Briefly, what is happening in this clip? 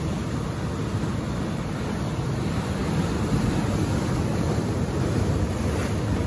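Ocean waves crashing over shoreline rocks.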